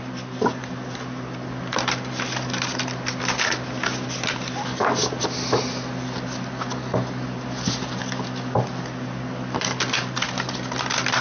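Brand-new oracle cards being hand-shuffled: scattered soft clicks and taps of the stiff new cards, over a steady low hum.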